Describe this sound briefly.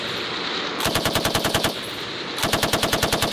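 Tripod-mounted, belt-fed machine gun firing short bursts of rapid automatic fire.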